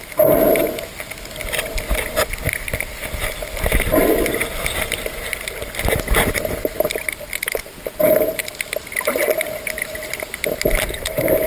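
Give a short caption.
Muffled underwater water noise picked up by a submerged camera: water gurgling and bubbling, with irregular knocks and thumps against the camera.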